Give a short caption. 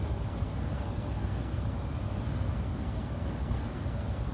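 Ultralight aircraft's propeller engine running steadily with rushing airflow, heard from inside the cockpit on final approach to landing.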